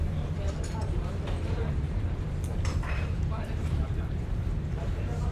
cafe at Kabatas, Istanbul
sounds of the cafe at Kabatas port, Istanbul